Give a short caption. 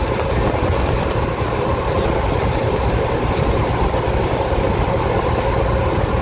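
A freight train's covered hopper cars rolling past at steady speed: a continuous low rumble of steel wheels on rail, with a steady whine running through it.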